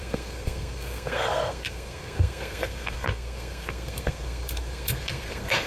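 Clothing being handled on a wire closet shelf and while dressing: soft fabric rustling with scattered light clicks and taps, the sharpest about halfway through, over a low steady hum.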